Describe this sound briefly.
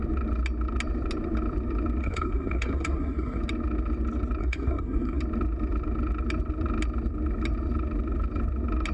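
Riding noise from a camera mounted on a moving fixed-gear bicycle: a steady rumble of wind and tyres on asphalt, with frequent small clicks and rattles from the bike.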